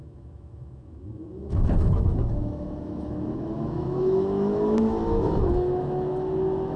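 Holden VF SV6 ute's 3.6-litre V6, heard from inside the cabin, running low for about two seconds, then launching hard with a brief judder of knocks. The engine note rises steadily, drops at a gear change near five and a half seconds in and climbs again. The owner says his too-low-rpm launches made the car axle tramp and bog down.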